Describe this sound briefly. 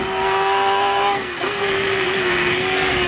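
Kawasaki ZX-6R inline-four engine running hard at racing revs.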